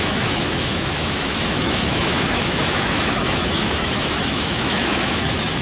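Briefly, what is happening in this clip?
Container freight train hauled by an FS E.652 electric locomotive passing, with a steady rumble and clatter of wagon wheels on the rails.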